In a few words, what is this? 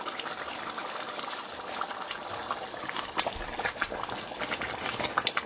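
boiling stew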